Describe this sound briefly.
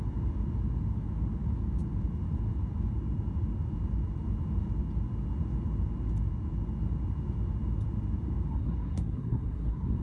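Steady, low cabin rumble inside a Boeing 737-800 on approach with flaps extended: its CFM56 engines and the airflow over the airframe, with a faint steady whine.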